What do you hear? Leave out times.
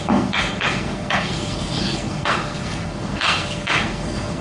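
Chalk tapping and scraping on a blackboard as an equation is written: about a dozen sharp, irregularly spaced taps.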